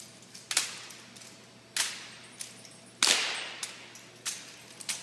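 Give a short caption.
Rifle drill by a ceremonial drill team.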